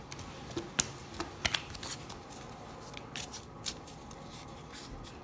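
A deck of game cards being shuffled by hand: soft, irregular card slaps and snaps at an uneven pace.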